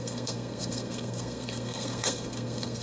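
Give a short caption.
Nitrile gloves being pulled and worked on the hands: a few sharp snaps and rubbery clicks.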